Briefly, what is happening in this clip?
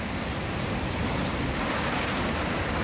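Heavy ocean surf: big waves breaking and crashing into foam in a continuous roar of water, which swells each time a wave breaks, several times over.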